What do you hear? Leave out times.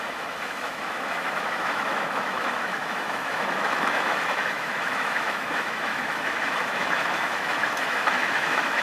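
Steady crunching and grinding of broken pancake ice against the hull of a large ice-coated Great Lakes freighter pushing slowly through the ice, growing louder as the bow draws near.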